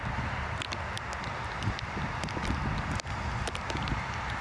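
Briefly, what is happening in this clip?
Boeing 747's four jet engines running as the airliner lands and rolls out on a wet runway, with heavy wind buffeting on the microphone.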